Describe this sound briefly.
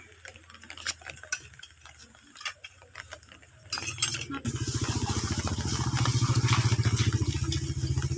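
Metal spoons clinking and scraping in a plastic bowl, in scattered small clicks.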